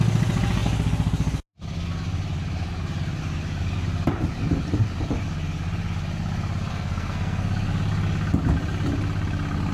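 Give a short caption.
Engines of wooden fishing boats running steadily on the river, a low even hum, with a few short knocks.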